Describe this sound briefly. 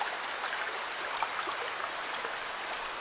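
Lake water lapping on rocks: a steady wash of small splashes and drips.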